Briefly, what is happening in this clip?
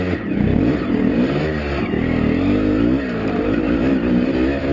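Onboard sound of a vintage Can-Am 370 two-stroke single-cylinder enduro motorcycle under way on a dirt trail. The engine revs rise and fall over and over as the rider works the throttle, with a few brief dips in level.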